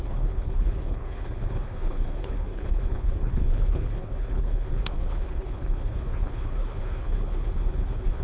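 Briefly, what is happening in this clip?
Wind rushing over the microphone of a camera riding along a paved bike path, with a steady low rumble from rolling over the asphalt and a faint steady hum.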